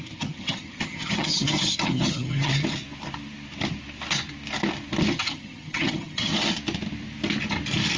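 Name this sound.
objects handled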